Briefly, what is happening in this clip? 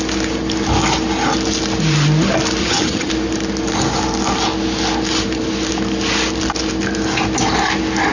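Chef's knife cutting raw boneless chicken thigh into pieces on a plastic cutting board.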